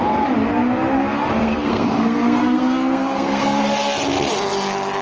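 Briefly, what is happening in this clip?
Volkswagen Beetle drag car accelerating hard down the strip at full throttle.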